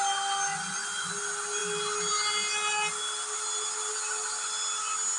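Handheld router used as the spindle of a DIY CNC machine, running at speed with its bit cutting a carved pattern into an MDF panel: a steady high whine over the hiss of the cut.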